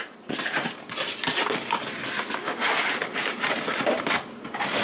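Cardboard product box being cut open with a knife and handled: irregular scraping, rustling and tearing of cardboard and packaging.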